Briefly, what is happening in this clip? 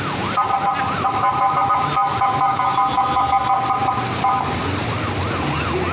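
A siren warbling rapidly up and down without a break.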